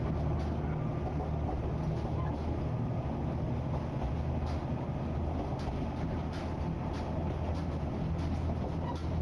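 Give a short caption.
Cabin noise of a Kanto Railway Joso Line diesel railcar under way: a steady low drone with frequent short clicks from the running gear.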